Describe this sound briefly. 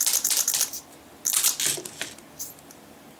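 Small vinyl toy figures being handled close up: fingers and nails click and tap on them in quick bursts of clicks, about ten bursts with short pauses between.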